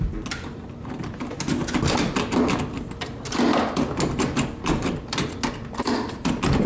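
Rapid, irregular knocking and rapping on a wooden house door, in quick runs of sharp raps.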